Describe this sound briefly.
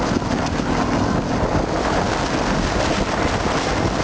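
Steady rushing noise of wind on the microphone from a moving car, mixed with the car's road noise on a snowy road.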